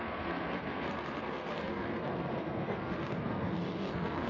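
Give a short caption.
Loud jet noise from an F-16 fighter flying an aerobatic display, rising and falling in a sweeping whoosh as the jet turns and changes distance.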